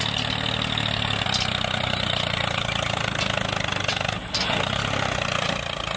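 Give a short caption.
Tractor engine running steadily at an even level.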